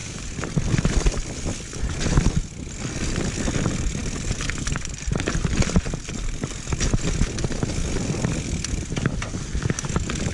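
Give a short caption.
Mountain bike descending a dirt forest trail: a continuous loud rumble of tyres on dirt and wind on the microphone, with constant clatter and rattle from the bike over roots and rocks.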